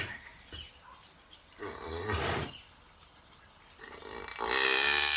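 Cow in labour groaning three times: two short groans, then a longer, louder one near the end, as she strains to push out her calf.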